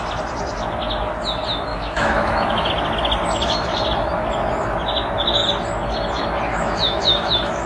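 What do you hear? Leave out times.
A mix of small songbirds chirping and calling, with many short high calls overlapping, over a steady background rush.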